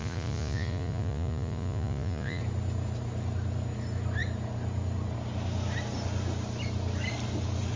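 A steady low motor hum, like an engine or generator running, with a few short rising chirps over it and a brief louder burst of sound near the end.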